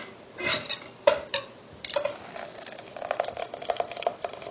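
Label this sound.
mixing bowl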